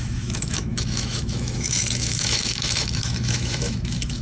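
Packaging crinkling and rustling with scattered small clicks as jewelry is handled, heaviest for a second or so near the middle.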